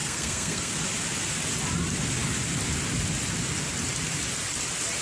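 Heavy rain pouring steadily, with a low rumble swelling about two seconds in and fading over the next second or so.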